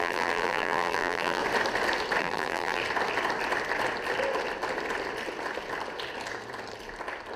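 Audience applauding, the clapping growing steadily quieter until it has nearly died away near the end.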